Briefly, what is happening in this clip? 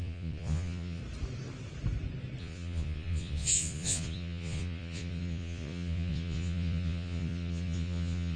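A plastic Diet Coke bottle's screw cap twisted open.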